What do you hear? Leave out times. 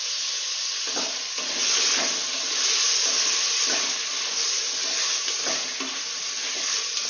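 Sliced onions and freshly added tomato wedges sizzling in a little oil in a pressure cooker pot, the tomatoes frying down to soften.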